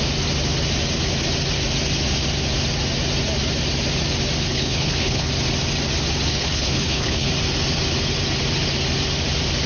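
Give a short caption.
Helicopter engine and rotor noise heard from inside the cabin in flight: a loud, steady drone with a constant low hum under a wide hiss.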